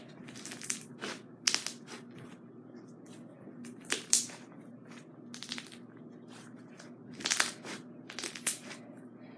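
Thick bead-filled crunchy slime being pressed, squeezed and kneaded by hand, giving irregular crackles and sharp pops as trapped air bubbles burst.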